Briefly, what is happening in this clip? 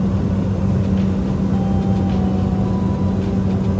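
Light aircraft's engine and propeller droning steadily, heard from inside the cabin as a constant low hum.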